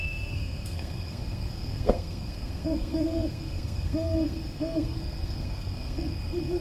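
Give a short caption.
Owl hooting.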